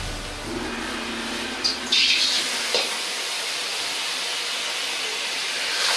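Stir-fry sizzling in a hot carbon-steel wok over a strong gas burner: a steady hiss, with a louder burst of sizzling about one and a half seconds in as Shaoxing rice wine and soy sauce hit the hot metal, and a light ladle tap about a second later.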